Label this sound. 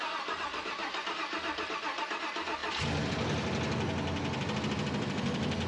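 car engine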